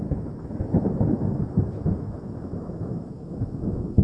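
Handling noise from black rubber-gloved hands working a homemade cartridge-case lighter: low rubbing and dull knocks, with a louder thump about four seconds in.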